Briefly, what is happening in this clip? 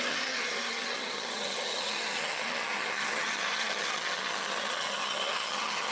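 Super Stock diesel pulling tractor's engine revving at the sled.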